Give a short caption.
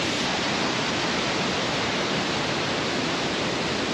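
Large waterfall in full flow: a loud, steady rush of falling and churning water.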